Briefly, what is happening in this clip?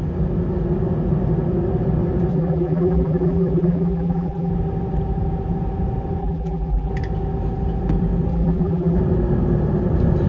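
Airbus A319 taxiing, heard from inside the passenger cabin: a steady low rumble from the engines and rolling gear, with a few steady engine tones.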